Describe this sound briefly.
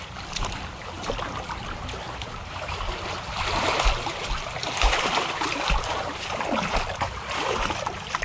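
Footsteps wading and splashing through shallow sea water over rocks and pebbles, with small waves lapping along the shore.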